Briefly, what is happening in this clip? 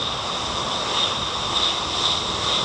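Jet engines of a three-engine FedEx wide-body freighter at high thrust on its takeoff roll.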